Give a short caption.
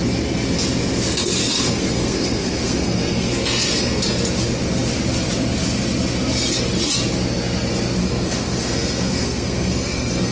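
Stainless steel soup-kettle lids clinking metal on metal as they are lifted and set back on the wells: a handful of short sharp clinks.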